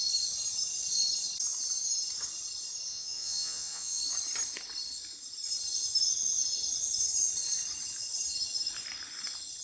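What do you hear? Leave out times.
Night chorus of crickets and other insects: a steady, high-pitched trilling with a slow, regular pulse.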